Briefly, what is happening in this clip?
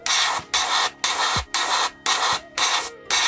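Gundam Marker Airbrush spraying paint from a marker tip.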